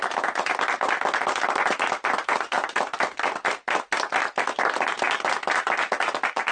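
Applause: rapid, dense hand clapping that starts suddenly and runs on without a break.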